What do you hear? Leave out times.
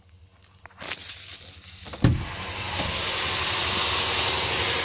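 Fuel-station pump refuelling a car: handling clicks over a low hum.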